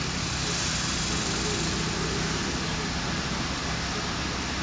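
Steady outdoor background noise: an even hiss with no distinct events, a little brighter in the highs near the start.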